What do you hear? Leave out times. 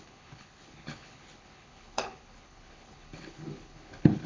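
A glass mixing bowl knocking on the table a few times while risen yeast dough is tipped and scraped out of it onto a pastry mat, with soft thuds of the dough landing.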